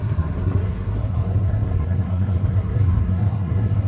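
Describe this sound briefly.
New Holland combine harvester running steadily while cutting wheat, heard from inside the cab: a continuous low engine and machinery hum with a faint steady whine above it.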